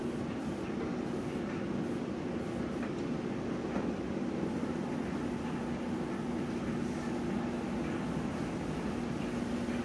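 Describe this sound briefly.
Tritech airless paint sprayer running continuously: a steady motor hum under the hiss of the spray gun atomising the coating.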